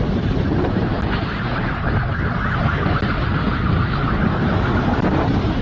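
Motorcycle running at speed, its engine mixed with heavy wind buffeting on the microphone, loud and steady throughout.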